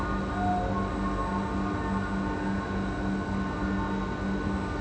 Soundscapes > Urban
Splott - Water Tower Electrical Hum Ice Cream Van - Splott Beach Costal Path
fieldrecording, splott, wales